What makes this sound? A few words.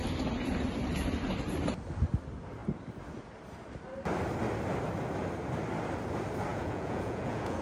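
train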